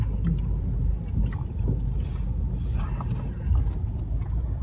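Low, steady rumble of a car driving, heard from inside the cabin, with a brief low thump a little under four seconds in.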